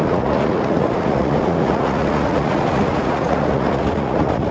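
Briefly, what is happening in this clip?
Roller coaster train running at speed on its track, heard from the front seat: the wheels rumble and the air rushes past the microphone.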